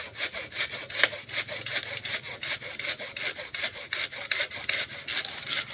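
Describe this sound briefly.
Hand saw cutting through a green kapok (randu) trunk in quick, even back-and-forth strokes.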